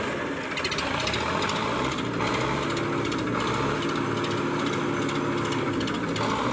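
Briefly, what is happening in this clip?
Diesel tractor engine running hard under heavy load in a tug-of-war pull, its note steady with a couple of brief dips in pitch.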